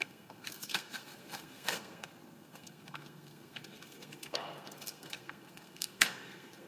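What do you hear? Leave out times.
Plastic bag crinkling as it is handled and cut open with scissors to unpack a new hand gripper: irregular rustles and small clicks.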